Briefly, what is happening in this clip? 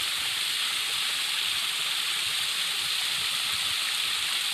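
Steady rushing of a stream flowing over rocks near a small waterfall.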